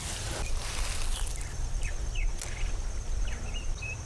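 A brief rush of splashing water as a small fish slips out of a landing net into the creek, over a steady low wind rumble on the microphone and a steady high insect trill. A single sharp click comes about two and a half seconds in, with a few faint short chirps after it.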